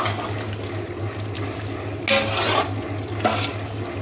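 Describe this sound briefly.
Steel ladle stirring beef pieces through thick masala in a large metal pot, with irregular scraping strokes against the pot.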